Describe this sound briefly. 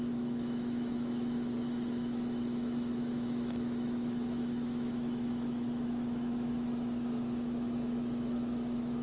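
Steady low electrical hum from a running household appliance, unchanging throughout.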